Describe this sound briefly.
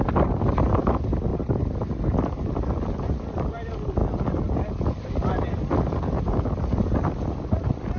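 Wind buffeting the microphone over choppy water.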